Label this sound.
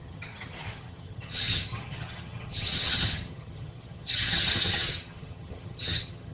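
robot car motor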